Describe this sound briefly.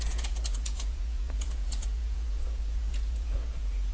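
Typing on a computer keyboard.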